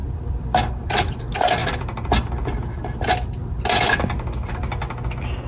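Several light metallic clinks and taps, scattered irregularly and loudest about three and a half seconds in, from an aluminum lure mold and its handles knocking against a lead pot while molten lead is poured into the mold.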